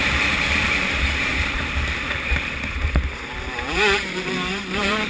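Yamaha YZ125 two-stroke single-cylinder motocross engine running under way, with heavy wind buffeting on the microphone. About four seconds in, the engine note rises and then wavers up and down as the throttle is worked.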